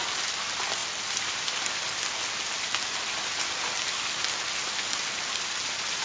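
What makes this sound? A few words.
rain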